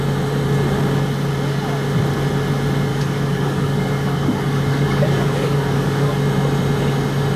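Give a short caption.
Fokker 70's rear-mounted Rolls-Royce Tay turbofans running at low taxi power, heard inside the cabin as a steady drone.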